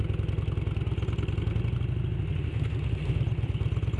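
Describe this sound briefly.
A 1991 Harley-Davidson Electra Glide's 1340 cc Evolution V-twin running while the sidecar rig is ridden, its exhaust going out through a freshly fitted aftermarket fish-tail silencer.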